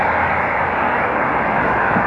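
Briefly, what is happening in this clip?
Outdoor field-recording ambience.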